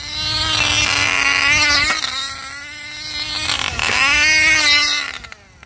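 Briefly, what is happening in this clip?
Cox .049 two-stroke glow engine of a tether car running flat out on a circle.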